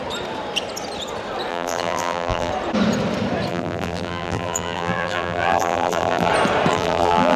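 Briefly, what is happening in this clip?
Basketball game sound from the arena: a ball dribbled on the hardwood court amid the voices of a large crowd, cut from play to play.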